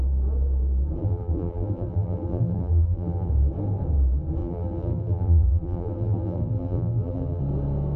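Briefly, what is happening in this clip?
Rallycross car engine heard from inside the cabin.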